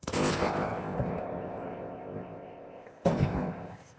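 Ammunition exploding at a burning munitions depot: a sudden loud blast about a quarter-second in, with a long tail that slowly dies away over some three seconds, then another loud bang near the end.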